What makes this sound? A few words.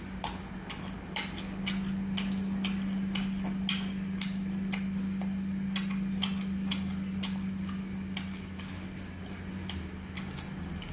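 clicks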